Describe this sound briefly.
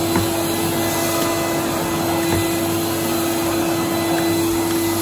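A 1991 Numatic Henry HVR200 vacuum cleaner with a 1000-watt motor, running steadily while its floor tool is pushed over carpet.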